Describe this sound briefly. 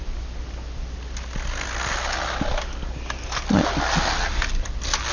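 Passap knitting machine lock pushed across the needle beds, knitting a row with each pass.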